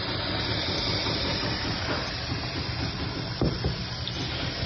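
A steady hiss, then a bowl of soapy water set down on a stone countertop with a sharp knock about three and a half seconds in, followed by a lighter knock.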